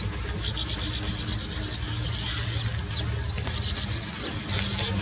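Sand martins giving dry, buzzy twittering trills around their nest burrows, several birds overlapping in bursts, loudest near the end, over a low steady hum.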